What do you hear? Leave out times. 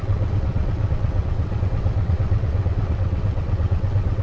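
Steady low rumble of road and wind noise from a moving bicycle.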